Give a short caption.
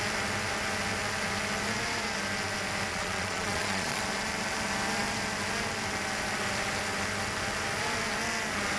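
DJI Phantom 2 quadcopter's electric motors and propellers whining steadily, heard close up from the camera mounted on the drone, the pitch of the hum wavering slightly now and then.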